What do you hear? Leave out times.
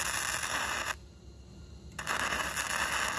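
MIG welding arc crackling steadily in two tack welds, fixing quarter-inch-wall square steel tubing to a steel table.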